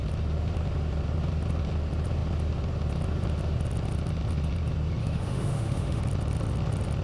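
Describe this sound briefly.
Tractor engine running steadily with a low, even hum, heard close up from a camera mounted on the tractor as it plows snow.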